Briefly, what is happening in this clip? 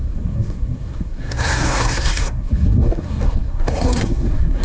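Shovel and steel trowel scraping wet cement mortar across the tops of concrete foundation blocks, in short scrapes and knocks.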